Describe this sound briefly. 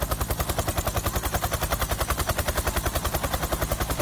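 Bell UH-1D Huey helicopter running close by, its two-bladed main rotor beating in a fast, even wop-wop under the whine of its turbine engine.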